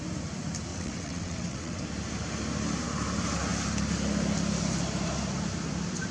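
Steady outdoor traffic noise, with a motor vehicle's engine rumbling louder through the middle as it passes and then fading.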